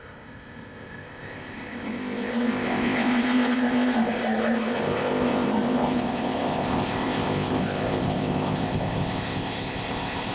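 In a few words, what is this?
freight train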